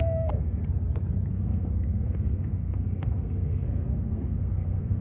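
A race-start horn blast, one steady tone that cuts off about half a second in, over the steady low rumble of a motorboat engine running.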